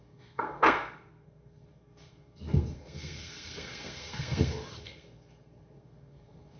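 A sharp clatter about half a second in, then a kitchen tap running into a stainless steel sink for about two seconds, with dull knocks at its start and near its end.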